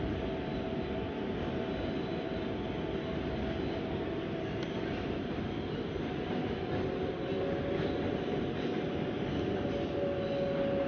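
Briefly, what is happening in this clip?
New York City Subway R188 car running at speed through a tunnel.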